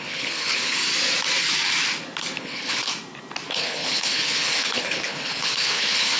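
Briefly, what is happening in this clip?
A small remote-control toy stunt car's electric drive motors whir high in two long spurts as it runs on a concrete floor. Sharp clicks and knocks are scattered throughout.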